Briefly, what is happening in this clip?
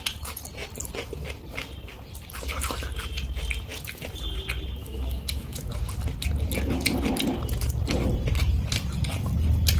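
Close-miked eating sounds of a person chewing soft rice mixed with dal and omelette, eaten by hand: wet mouth sounds with many small sharp clicks and smacks.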